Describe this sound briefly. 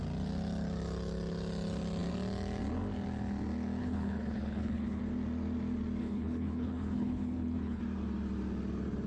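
ATV engine running steadily while riding.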